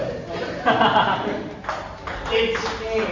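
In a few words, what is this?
table tennis ball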